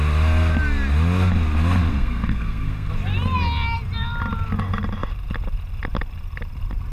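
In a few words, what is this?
UTV engine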